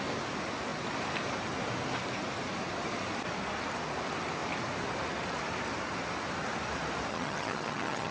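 Steady rushing noise of flowing water, an even hiss with no breaks.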